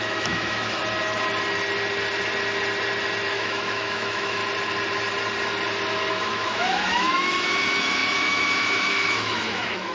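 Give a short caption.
Boxford 280T lathe's motor, run from a variable-frequency drive, spinning the spindle and gears with a steady whine.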